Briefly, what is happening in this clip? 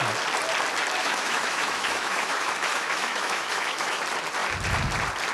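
Audience applauding steadily, a dense patter of many hands clapping.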